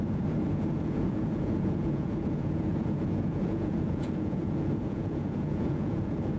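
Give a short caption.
Steady, loud low drone inside the passenger cabin of a Boeing 777-200ER in flight, from its two Rolls-Royce Trent 895 engines and the air rushing past the fuselage.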